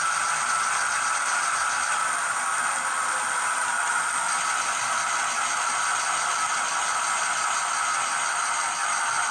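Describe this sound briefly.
Steady diesel locomotive engine sound played by a Digitrax SDXH167D sound decoder through a small sugar-cube speaker in an HO scale SD9 model, thin and tinny with a strong steady tone.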